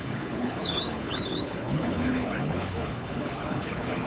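Background voices and a car engine running, with two short, high, wavering chirps about one and one and a half seconds in.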